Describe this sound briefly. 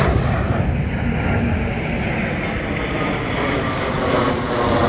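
Military fighter jets flying over.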